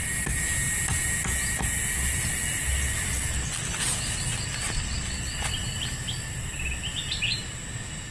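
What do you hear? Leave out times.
A machete chopping a wooden branch.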